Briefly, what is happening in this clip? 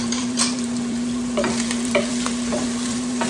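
Sliced onions sizzling in hot oil with ginger-garlic paste in a pan, stirred with a wooden spatula that scrapes and knocks against the pan several times. A steady low hum runs underneath.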